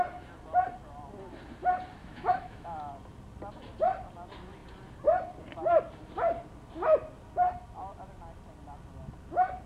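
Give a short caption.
A dog barking repeatedly.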